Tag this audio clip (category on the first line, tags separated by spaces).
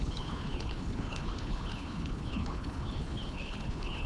Soundscapes > Nature
raspberry-pi weather-data artistic-intervention sound-installation nature field-recording phenological-recording data-to-sound soundscape modified-soundscape Dendrophone alice-holt-forest natural-soundscape